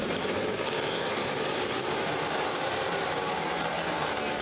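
A pack of dirt-track racing motorcycles running at speed around the oval, several engines blending into one steady, loud drone with slight rises and falls in pitch.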